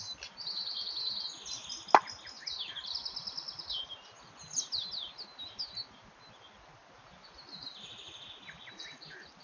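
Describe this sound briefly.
Small songbirds chirping and trilling on and off in woodland, over a quiet outdoor background.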